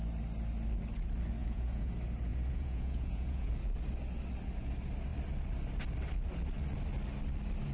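Car driving at speed, heard from inside the cabin: a loud, steady low rumble of engine, tyres and strong wind against the car, with a faint steady engine hum.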